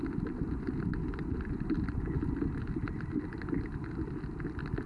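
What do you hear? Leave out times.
Underwater sound picked up through a waterproof camera's sealed body: a steady, muffled low rumble of moving water with many scattered crackling clicks.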